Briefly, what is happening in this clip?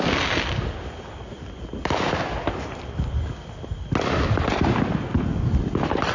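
Fireworks going off in rapid, irregular volleys of sharp bangs and crackling pops.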